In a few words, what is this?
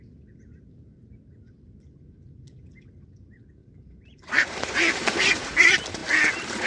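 duck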